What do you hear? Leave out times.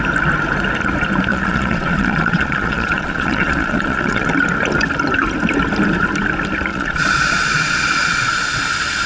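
Underwater sound on a scuba dive.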